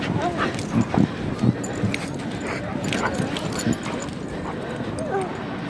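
Dogs playing in snow and yipping and whining, with one falling whine at the start and another near the end, over the short crunches and patter of their running.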